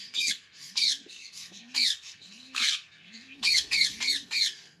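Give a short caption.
Ringneck parakeet chicks in a nest box calling.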